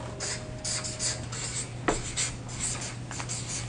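Felt-tip marker writing on a paper chart pad: a quick run of short, scratchy strokes as a line of words is written.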